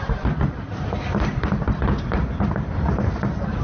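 Fireworks salute: a rapid, irregular run of sharp crackles and pops from crackling stars bursting in the sky.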